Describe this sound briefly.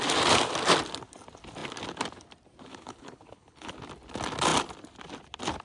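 Paper sack of wildlife corn crinkling as it is handled and opened, in irregular bursts, with rustling of dry leaves underfoot.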